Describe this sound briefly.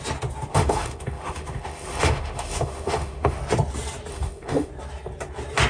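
Irregular rubbing, scraping and knocks as a ribbed rubber drive belt is worked by hand around a tumble dryer's steel drum while a replacement belt is fitted.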